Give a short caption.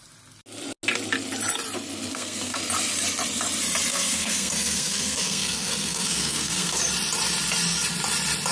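Chopped tomatoes and potatoes frying in hot oil in a clay kadhai, sizzling loudly, while a steel ladle stirs them and scrapes against the pot.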